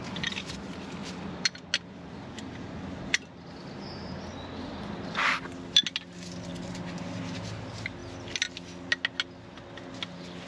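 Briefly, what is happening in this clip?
Metal spanner clicking and clinking against a brake hose fitting as a brake caliper is turned off its flexible hose, with light scrapes between the clicks. A steady low hum runs underneath.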